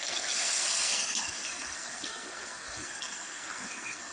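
Aluminium cookware being handled as a pot lid is taken off: a brief hissing rush about half a second in, then a few light metal clinks over a steady background hum.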